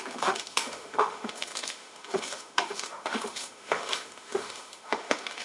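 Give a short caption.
Kitchenware being handled.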